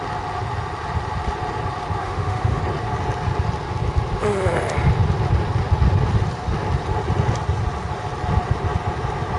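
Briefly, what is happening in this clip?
Wind rush and road rumble from a road bicycle descending a mountain road at speed, heard from a camera riding on the bike.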